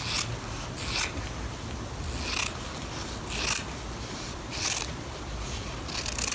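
Scissors snipping through quilting fabric in short, faint cuts, about one a second.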